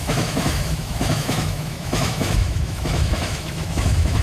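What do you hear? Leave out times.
Container freight train rolling past close by, its wagon wheels clacking in a rapid repeating rhythm over the rail joints under a steady rumble.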